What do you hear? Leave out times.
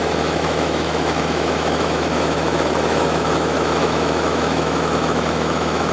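Light aircraft engine and propeller running steadily at takeoff power, heard from inside the cabin through the takeoff roll and lift-off.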